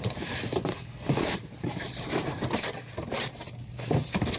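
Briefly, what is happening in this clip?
Cardboard comic box being folded and assembled by hand: stiff card panels and flaps scraping, rubbing and creasing, with irregular knocks as they are pushed into place.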